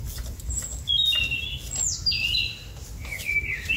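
A songbird singing in the background: a few short high whistled notes, one sliding down in pitch about halfway through, with faint light ticks.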